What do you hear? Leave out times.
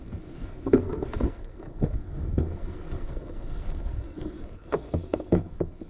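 Irregular small clicks, taps and rustles of hands working a plastic front bumper and its headlight-washer hose free, over a low background rumble.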